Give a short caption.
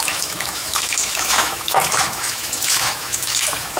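Hands swishing and rubbing napa cabbage leaves in a glass bowl of water: faint splashing and dripping.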